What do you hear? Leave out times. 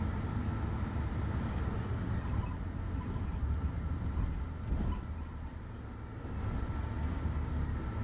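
Mercedes-Benz Citaro C2 city bus's OM 936 h horizontal six-cylinder diesel idling while the bus stands at a stop.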